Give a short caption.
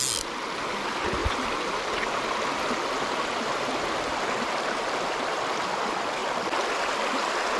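Shallow river riffle rushing over cobbles, a steady noise of running water.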